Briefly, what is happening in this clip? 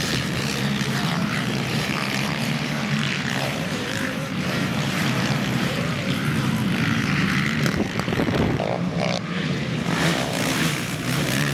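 Racing quad bike engines running at high revs, their pitch rising and falling with throttle and gear changes.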